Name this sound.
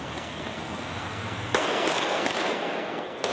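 handgun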